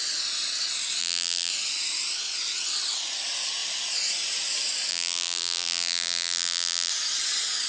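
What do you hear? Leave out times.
Pressure washer spraying a jet of water onto a car's bodywork.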